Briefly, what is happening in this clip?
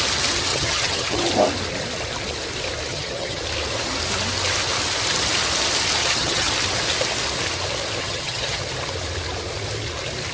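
Five pump-fed fountain jets splashing steadily down onto river rock and into the reservoir water.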